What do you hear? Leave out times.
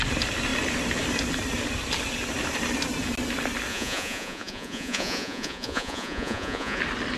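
Mountain bike riding over dirt singletrack: tyres rolling on dirt and the bike clicking and rattling over bumps.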